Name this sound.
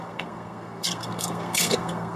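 campfire scraping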